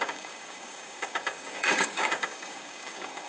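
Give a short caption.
Light, scattered clicks and taps of a spatula and a metal spoon against a nonstick skillet as a quesadilla is pressed down in it.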